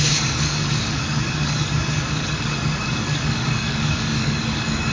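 Steady hiss over a low hum as pressurised flushing liquid sprays out of an open refrigerant pipe on an air-conditioner outdoor unit during flushing of a burnt-out compressor circuit.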